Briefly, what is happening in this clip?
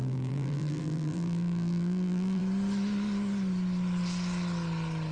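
Jeep Cherokee engine at full throttle, driving up a steep sand dune under heavy load.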